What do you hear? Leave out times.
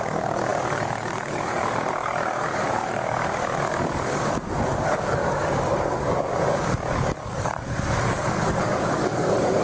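Hughes 500-type turbine helicopter running.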